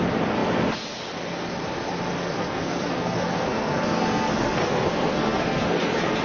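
Vacuum frying machine running: a loud, steady hiss with a machine rumble and a faint hum beneath. The low rumble drops a little about a second in.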